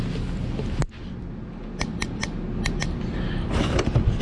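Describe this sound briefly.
Handling noise from a camera held in the hand: sharp clicks and rubbing of fingers on the body.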